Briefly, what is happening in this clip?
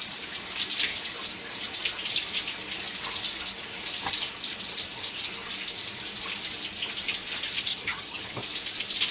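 Water running steadily and splashing, with a few faint clicks.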